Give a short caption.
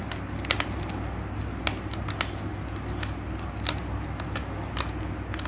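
Small screwdriver driving screws back into an air-conditioner remote's plastic casing: faint, irregular clicks and ticks of the bit and handled plastic.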